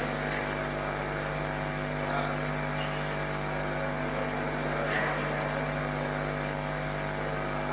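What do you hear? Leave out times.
A steady electrical hum and buzz of many even overtones that does not change, with faint indistinct voices under it now and then.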